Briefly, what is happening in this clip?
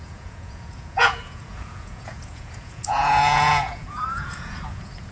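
Domestic geese honking: a short call.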